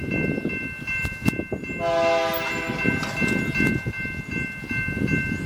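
Railroad crossing signal bell ringing repeatedly while the gates come down. About one and a half seconds in, an approaching freight train's horn blows once for about a second. Low rumbling noise runs underneath.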